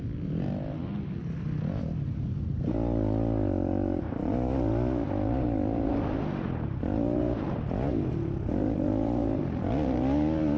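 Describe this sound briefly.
Piranha P190 pit bike's single-cylinder engine revving up and down while it is ridden on a dirt track.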